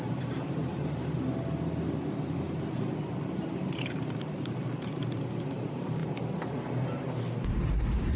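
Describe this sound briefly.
Steady low background rumble, with a few faint light clicks of a plastic syringe and bottle being handled.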